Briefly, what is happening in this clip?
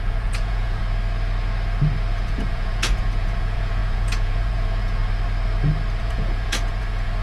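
A 30 mA RCBO in a fuse board clicking as an RCD tester runs its automatic trip sequence and the breaker is switched back on by hand.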